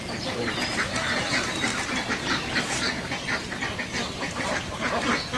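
A flock of domestic ducks quacking, many short overlapping calls that run on without a break.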